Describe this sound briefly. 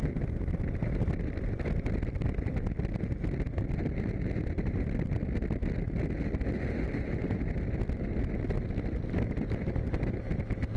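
Westfield open-cockpit sports car's engine running steadily at circuit speed, heard from inside the cockpit with wind and road noise rushing past.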